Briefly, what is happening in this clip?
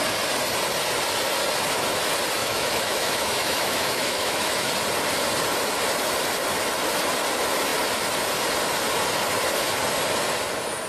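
Miniature gas-turbine jet engine in a radio-controlled model jet, run up on the ground.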